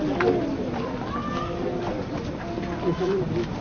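Indistinct voices of people talking, with a few light clicks or footfalls among them.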